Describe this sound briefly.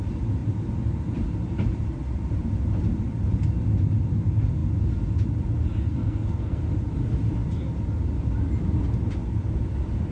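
Steady low rumble of a moving passenger train heard from inside the coach, wheels running over the rails, with a few faint clicks.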